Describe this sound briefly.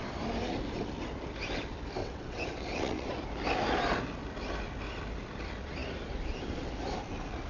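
Radio-controlled off-road cars running on a dirt track.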